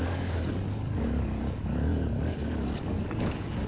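Dual-sport motorcycle engine running at low revs on a rocky gravel track, its note easing off and picking up again with the throttle. There is a sharp click a little past three seconds in.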